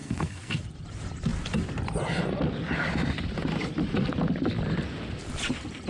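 Scattered knocks and clicks of gear being handled aboard a fishing kayak, over a low rumble.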